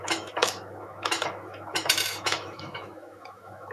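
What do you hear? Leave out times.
Small Phillips screwdriver backing screws out of a plastic mosquito-racket handle: irregular ticks and clicks of the driver tip turning in the screw heads, broken by a few short rasping scrapes of metal on plastic.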